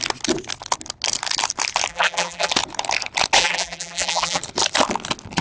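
Foil wrapper of a baseball card pack being torn open and crinkled in the hands: a fast, irregular run of crackles and rustles, louder from about a second in.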